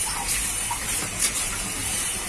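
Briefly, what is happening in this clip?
Oil sizzling steadily as pua pitha fritters deep-fry in a metal karahi.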